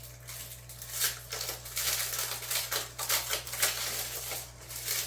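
Packaging crinkling and rustling in the hands as a small card packet is handled, a run of short crackles with brief pauses between.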